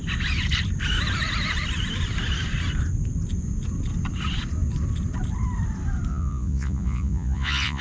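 Steady wind rumble on the microphone, with a few short bursts of hissing noise and a faint falling call a little after the middle.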